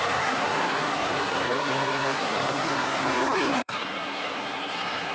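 Steady city traffic noise, a loud rushing with a low engine hum under it, that cuts off abruptly about three and a half seconds in to a quieter outdoor hiss.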